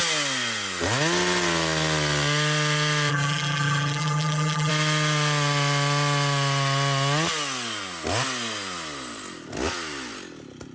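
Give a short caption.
Vintage Jonsered 920 two-stroke chainsaw revving up and held at full throttle through two long cuts in green wood, dropping back to idle between them.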